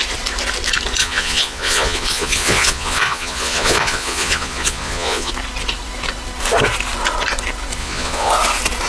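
Close-miked chewing and wet mouth smacks of a person eating bone marrow, a string of short, sharp clicks at irregular intervals.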